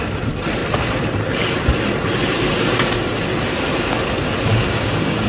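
Automatic car wash heard from inside the car: a steady rushing of water spray and rotating brushes against the body and windscreen, with two short sharp knocks about one and a half and two and a half seconds in.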